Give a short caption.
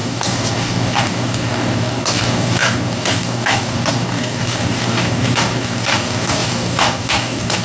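A metal spatula scrapes and clanks against a stainless-steel wok as fried rice is stirred continuously.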